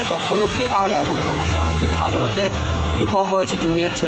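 A man talking in Bengali, with a low vehicle rumble underneath for about two seconds in the middle.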